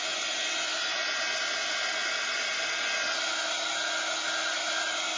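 Small handheld craft heat gun running continuously, a steady rush of blown air with a faint steady whine, drying wet glue-and-coffee coated paper samples.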